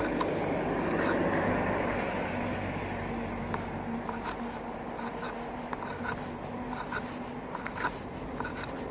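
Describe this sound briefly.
Road and wind noise of a bicycle being ridden along a highway, a steady rush with scattered small rattles and clicks.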